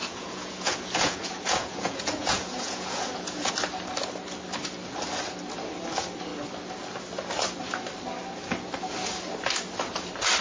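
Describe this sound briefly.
Irregular clicks and taps of small plastic and metal laptop parts being handled at the hard drive bay of an open laptop chassis, over a faint steady hum.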